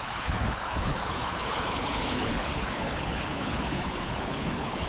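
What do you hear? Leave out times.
Steady traffic noise of a wide city avenue: cars passing on wet, slushy asphalt, with a low rumble beneath.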